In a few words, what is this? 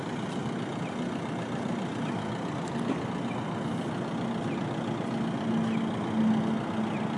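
police siren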